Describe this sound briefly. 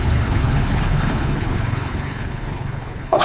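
Low, steady rumble of a vehicle engine, like traffic passing.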